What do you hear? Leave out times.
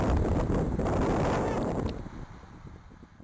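Loud wind buffeting on the microphone outdoors.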